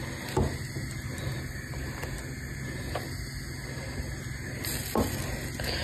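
Egg-dipped bread slices frying faintly in a non-stick pan, a low steady hiss, with two short knocks, about half a second in and about five seconds in.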